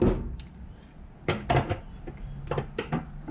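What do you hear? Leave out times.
Metal clicks and knocks as individual throttle bodies of a BMW M52 ITB kit are handled and fitted together side by side.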